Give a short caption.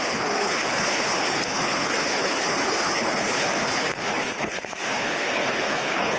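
Fast mountain stream rushing over boulders: a steady, loud rush of water that barely changes.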